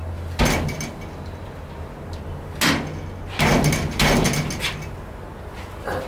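Fly swatting with an old iPad case: about five sharp smacks at uneven intervals, one to two seconds apart, two of them close together in the middle.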